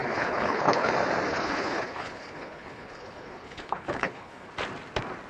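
A car driving away, its road noise swelling for about two seconds and then fading, followed by a few sharp clicks and knocks.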